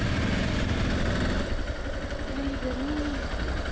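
Motorcycle engine running at low speed as the bike rolls in, easing off toward idle in the second half.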